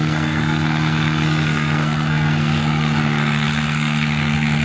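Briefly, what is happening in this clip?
An antique John Deere two-cylinder tractor engine running.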